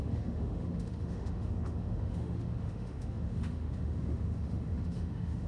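Passenger train running at speed, heard from inside the carriage: a steady low rumble with a few faint clicks.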